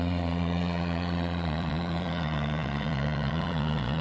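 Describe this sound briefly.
A diesel tractor engine running under load as it hauls a loaded trolley through soft sand.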